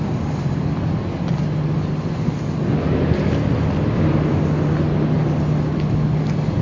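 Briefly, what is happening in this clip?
Downtown street ambience.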